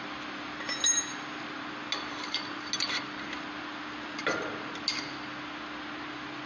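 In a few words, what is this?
metal parts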